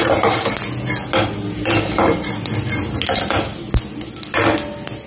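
Stainless-steel slotted spoon scraping and clinking against a steel kadai as fried cashews are scooped out of hot oil, in a series of irregular clicks and scrapes. The oil sizzles faintly underneath.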